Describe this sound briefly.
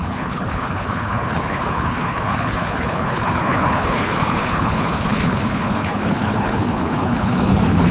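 Road traffic: a car passing on the street.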